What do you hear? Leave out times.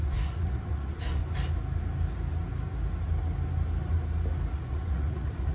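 Cooking sounds at a gas stove.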